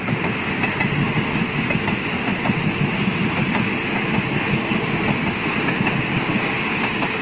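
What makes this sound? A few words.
train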